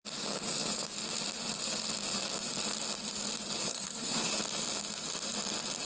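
Steady crackling hiss, like static, with a faint low hum underneath.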